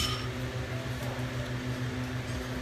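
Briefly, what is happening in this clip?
A metal spoon and a dish clinking as they are set down on a table.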